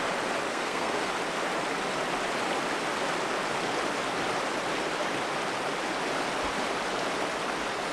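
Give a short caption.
A shallow mountain river rushing steadily over rocks and boulders through white-water riffles.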